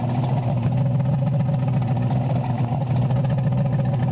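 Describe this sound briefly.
Needle-nose STV drag boat's engine idling.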